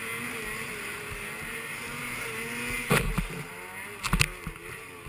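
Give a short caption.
Snowmobile engine running through deep powder, its pitch rising and falling with the throttle.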